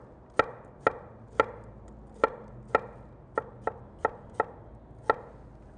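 Chef's knife slicing a red onion on a cherry wood cutting board: about eleven sharp knocks of the blade meeting the board at an uneven pace of roughly two a second, stopping shortly before the end.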